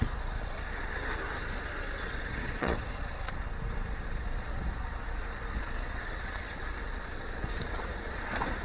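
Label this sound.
car soft top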